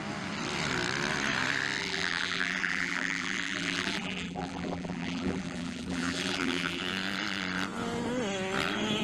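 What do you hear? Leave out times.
Motocross dirt bikes racing past one after another, their engines revving up and dropping back repeatedly as the riders go through the corners.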